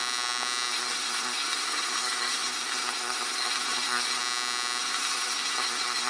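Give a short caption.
AC TIG welding arc on thick aluminum buzzing steadily with an even, many-toned hum. On a 3/32 tungsten the arc is stable, keeping the tungsten's point as the puddle wets out.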